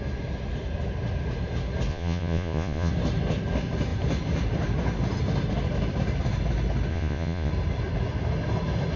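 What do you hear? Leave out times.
A freight train's wagons rolling past, a steady heavy rumble of steel wheels on the rails with faint regular clicks.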